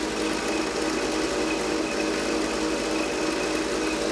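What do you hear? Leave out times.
Drill press motor running steadily while a brad-point bit drills holes into a wooden engine block, down to the top of the brass cylinder tubes.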